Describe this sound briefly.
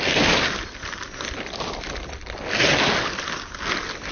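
Nylon tent fabric rustling and crackling as it is pulled out and shaken open.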